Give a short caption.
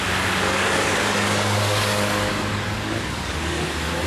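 Street traffic ambience.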